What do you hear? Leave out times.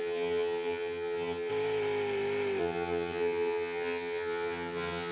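Modified 4x4 pickup truck engines under full load pulling a weight-transfer sled. The first runs high and steady.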